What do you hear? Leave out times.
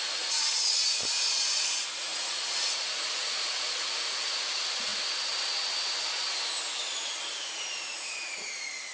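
Scattered knocks of boards and a wooden jig being set on a table saw.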